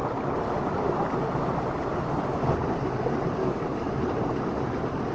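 Fast-flowing river water rushing steadily, with one brief faint knock about two and a half seconds in.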